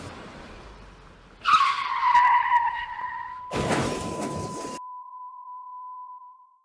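A car running with low cabin rumble, then a sudden loud tyre screech, and about two seconds later a crash that cuts off suddenly. A steady high ringing tone starts with the screech, outlasts the crash and fades away.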